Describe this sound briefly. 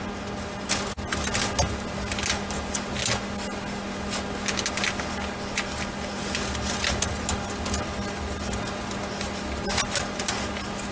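Light, irregular clicks and taps of thin wooden model-kit parts being handled and slotted together on a paper plan, over a faint steady hum.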